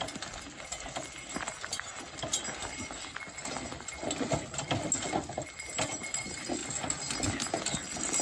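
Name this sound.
horse hooves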